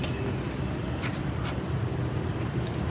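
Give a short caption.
Steady road traffic noise.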